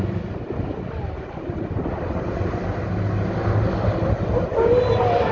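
Scania 144's V8 turbo diesel engine running hard as the tractor unit spins its rear tyres in a burnout, getting louder in the second half, with a held squeal-like tone from about five seconds in.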